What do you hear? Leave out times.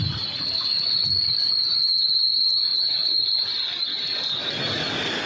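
Heavy monsoon rain hissing steadily on a street.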